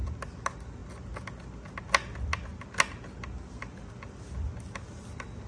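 Small hand screwdriver driving a screw through a smart door lock's back panel into the door: irregular small clicks and ticks as the tip turns in the screw head, two louder clicks about two and three seconds in, with a few soft low bumps of handling.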